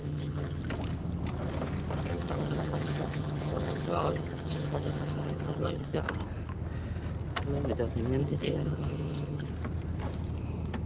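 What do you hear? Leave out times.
A gill net being hauled by hand into a small wooden boat, water splashing and dripping off the wet mesh, over the steady low hum of an idling boat engine.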